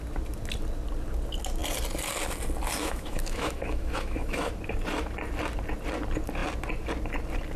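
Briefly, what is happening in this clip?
Close-miked eating.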